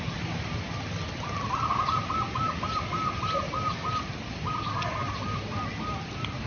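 A bird calling off-camera: two bouts of quickly repeated short notes, about four a second, over faint outdoor background hiss.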